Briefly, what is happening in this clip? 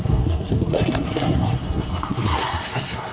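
Kayak on open water: paddle strokes splashing and dripping, with wind rumbling on the microphone.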